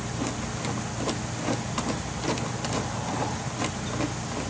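Hand rivet-nut (nutsert) tool being unthreaded from a freshly set nutsert in a plastic bumper: a run of light, irregular ticks, about two or three a second, over a steady low hum.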